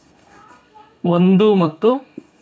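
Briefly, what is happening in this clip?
Marker pen writing on a whiteboard: faint scratching and squeaking strokes.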